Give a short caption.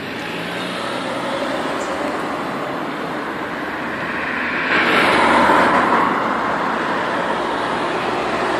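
Cars driving past on the road, tyre and engine noise swelling and fading as each goes by.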